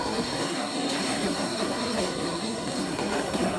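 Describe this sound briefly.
London Underground S7 Stock train pulling out of the platform and gathering speed, rumbling steadily.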